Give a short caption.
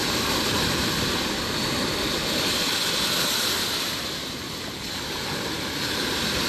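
Sea surf breaking and washing up a sandy beach.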